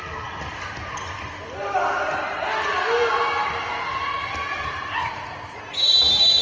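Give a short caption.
Indoor handball court sound: a handball bouncing on the floor as players dribble and pass, with players calling out.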